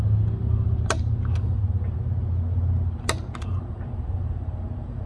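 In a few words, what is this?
awl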